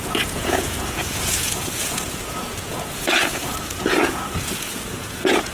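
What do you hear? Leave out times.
A metal spoon scraping and knocking against a large metal tray as boiled cassava pieces are stirred and mixed, in about a dozen short strokes at irregular intervals over a faint steady hiss.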